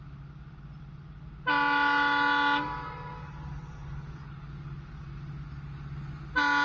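A horn blown twice, each a steady, unwavering blast of about a second, the two about five seconds apart, over a steady low hum.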